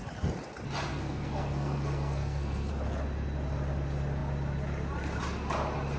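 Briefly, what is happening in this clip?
Skateboard and scooter wheels rolling over concrete pavement.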